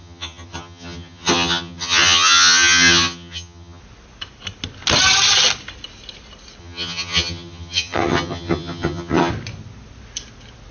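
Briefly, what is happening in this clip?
Cordless impact driver backing out the muffler bolts on a small two-stroke engine in three short bursts of motor whine.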